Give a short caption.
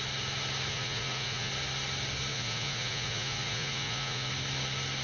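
Cirrus SR22's six-cylinder piston engine and propeller running steadily in flight, a constant drone with a steady low hum and an even hiss above it.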